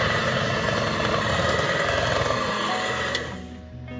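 Electric hand mixer running, its beaters whirring steadily through cream cheese batter in a glass bowl. It stops with a click about three seconds in.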